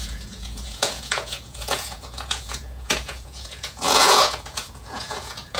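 Glossy catalogue paper being folded and creased by hand: light crinkling and rustling, with one louder crackle of the paper about three and a half seconds in.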